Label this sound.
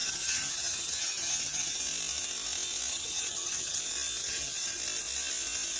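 toy helicopter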